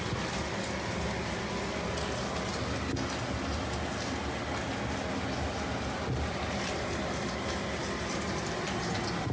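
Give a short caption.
Bone-in steak searing in a heavy skillet: a steady hiss of sizzling fat.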